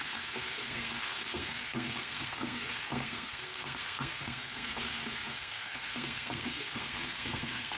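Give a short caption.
Carrots sizzling in oil in a pan as they are stir-fried, a steady frying hiss with a utensil clicking against the pan now and then.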